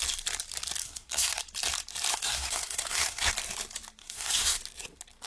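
The foil wrapper of a 2020 Select football card pack crinkling in the hands as it is torn open and the cards are pulled out, a dense run of crackles.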